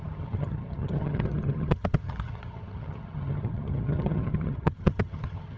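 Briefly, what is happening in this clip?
Aerial firework shells bursting.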